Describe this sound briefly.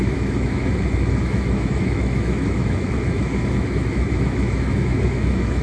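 Hotpoint SUTCD97B6PM tumble dryer running a shirts cycle: a steady low rumble of the motor and fan as the drum tumbles the load.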